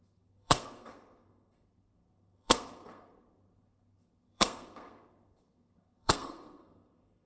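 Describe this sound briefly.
Tokyo Marui Hi Capa 5.1 gas blowback airsoft pistol fired on green gas through a chronograph.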